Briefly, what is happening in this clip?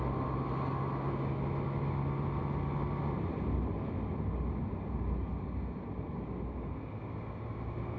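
Small motorcycle's engine running steadily while being ridden.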